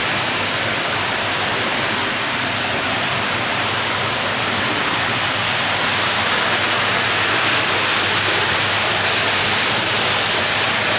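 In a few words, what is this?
tunnel ambience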